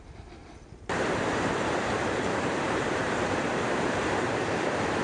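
Water rushing over a small river weir: a steady, loud rush of white water that starts abruptly about a second in, after a short quiet stretch.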